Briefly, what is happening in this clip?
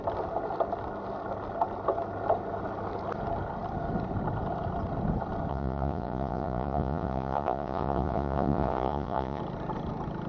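Steady rush of wind and rolling noise while riding a bicycle.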